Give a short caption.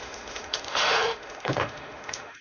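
Butchering a skinned rabbit on a wooden cutting board: scattered sharp knocks and taps of the knife and carcass against the board as it is cut and broken apart by hand.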